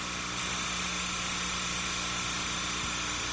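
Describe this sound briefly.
Steady, unchanging machine-like hum and hiss with several steady tones and no events: noise on the track of silent film footage, not sound from the scene shown.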